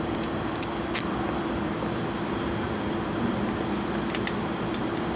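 Steady machine drone with a low hum throughout. A few small, sharp metallic clicks come about a second in and again near the end, as a steel bolt and washers are handled and the bolt is started by hand into a riv-nut insert.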